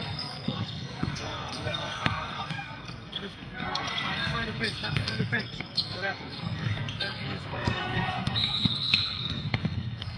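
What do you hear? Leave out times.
A basketball being dribbled on a hardwood gym floor during a game, under a steady background of indistinct voices from players and onlookers in a large hall.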